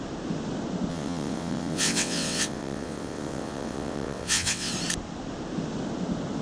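Steady wash of sea surf, broken twice by a short camera-shutter-like burst, about one and a half seconds in and again about four seconds in.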